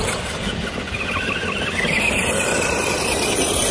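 FTX Kanyon RC crawler's electric motor and gearbox whining faintly as it drives along tarmac, the whine wavering in pitch.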